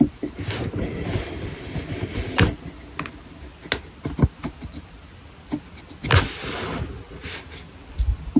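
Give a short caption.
Pen scratching faintly on a small sheet of paper in short drawing strokes, with a few sharp taps of the pen.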